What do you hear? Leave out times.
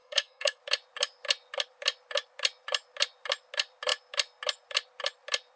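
Clock ticking.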